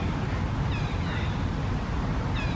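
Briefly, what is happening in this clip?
Outdoor ambience.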